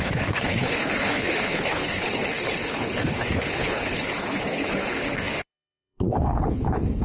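Floodwater rushing fast past a road embankment: a steady, even rush of water. It drops out completely for about half a second near the end, where the footage cuts, and a rougher, louder noise follows.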